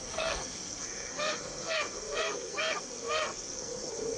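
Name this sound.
booby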